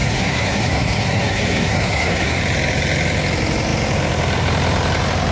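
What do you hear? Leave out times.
Farm tractor's diesel engine running steadily, with no change in speed.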